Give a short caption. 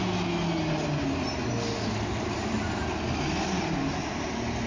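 Porsche 981 Boxster's flat-six engine driving in city traffic.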